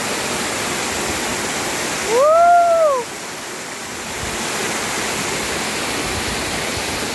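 Waterfall rushing steadily down a rock face and spreading across a sloping rock slab. About two seconds in, a short pitched vocal sound rises and falls over the rush of the water, lasting under a second.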